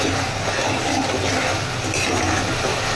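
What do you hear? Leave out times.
Nigella seeds, green chilli paste, salt and turmeric sizzling softly in a little oil in a metal wok.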